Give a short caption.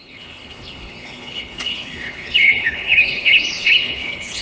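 Small birds chirping and twittering in repeated flurries of quick notes over a faint steady background.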